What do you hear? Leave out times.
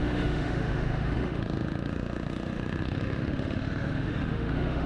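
Small motorcycle engine running while riding.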